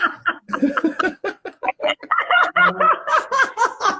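Two people laughing hard together: a quick run of loud 'ha-ha' bursts, several a second, strongest in the second half.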